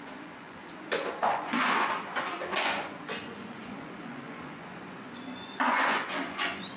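Short scuffling and clattering noises of two Siamese cats play-fighting on a tiled floor, in a few separate knocks, with a brief high rising-and-falling squeak near the end.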